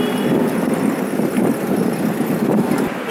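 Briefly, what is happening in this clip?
Busy street traffic, with motorbike and autorickshaw engines running close by and scattered knocks.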